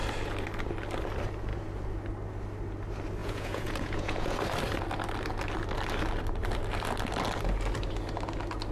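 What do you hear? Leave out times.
Plastic fish shipping bag crinkling as it is handled and emptied into a plastic bucket of water, with water pouring and sloshing in irregular bursts.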